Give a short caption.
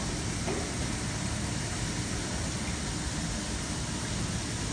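Circuit-board cleaning machine running: a steady hiss over a low machine hum.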